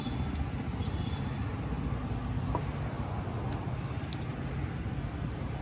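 Steady low rumble of street traffic noise, with a few faint light clicks.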